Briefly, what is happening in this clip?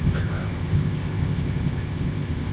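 Airplane in flight: a loud, steady low drone with faint steady tones above it.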